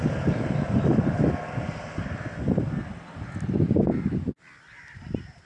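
A road vehicle going by, heard as an uneven low rumble mixed with wind buffeting the microphone. The sound cuts off abruptly about three-quarters of the way in, leaving only faint outdoor background.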